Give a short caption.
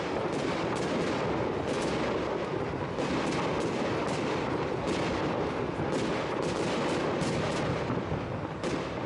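Aerial fireworks display.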